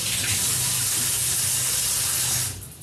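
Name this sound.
water tap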